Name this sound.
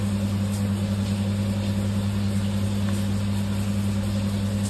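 hum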